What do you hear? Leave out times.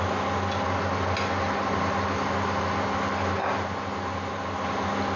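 Water at a rolling boil in a stainless steel saucepan on an induction cooktop, over the cooktop's steady hum.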